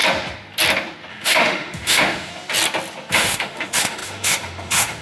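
Hand socket ratchet clicking in about a dozen quick bursts, roughly two a second, as its handle is swung back and forth to tighten a bolt while a box wrench holds the nut.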